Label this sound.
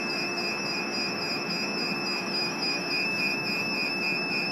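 machine alarm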